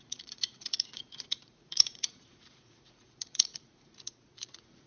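Small metal clicks and light scraping as the Kimber Micro 9's recoil spring and guide rod are worked into the steel slide by hand: irregular sharp clicks in small clusters, the loudest about two seconds in.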